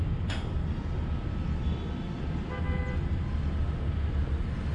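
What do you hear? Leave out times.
Steady low rumble of a moving vehicle and road traffic.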